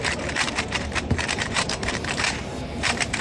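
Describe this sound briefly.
A new GAN 15 MagLev 3x3 speedcube being turned quickly by hand: its plastic layers clack in rapid flurries of clicks with short pauses between them.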